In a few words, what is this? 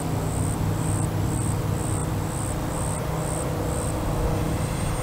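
RC airplane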